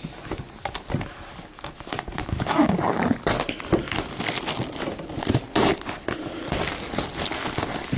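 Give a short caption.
Plastic shrink-wrap crinkling and tearing as it is pulled off a Blu-ray steelbook case, with sharp clicks and taps from the case being handled.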